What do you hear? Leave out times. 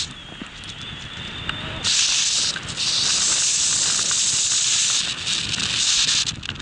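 Snowboard sliding and turning through deep powder.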